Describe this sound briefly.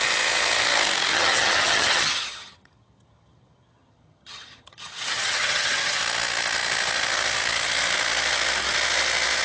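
Makita 12V brushless rotary hammer drilling into concrete: after a few faint clicks.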